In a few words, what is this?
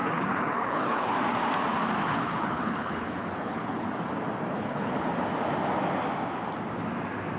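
siren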